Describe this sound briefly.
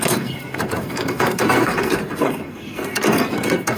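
Irregular clicks, taps and knocks of hand work on copper refrigerant pipe fittings while the lines are connected to a tower AC's outdoor unit.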